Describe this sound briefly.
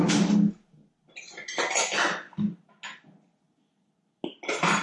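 Plastic bottles and containers being handled and knocked on a table, in several short bursts of clatter.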